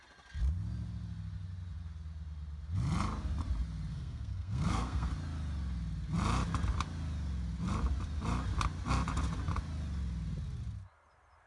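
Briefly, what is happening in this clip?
Audi S5 4.2-litre V8 through an Eisenmann rear silencer and quad tailpipes.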